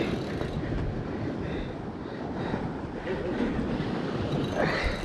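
Sea swell washing and surging against the rocks, with two louder surges, about half a second in and near the end. Wind buffets the microphone.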